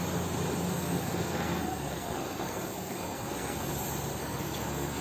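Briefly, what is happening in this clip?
Mitsubishi Fuso Super Great truck's diesel engine idling steadily.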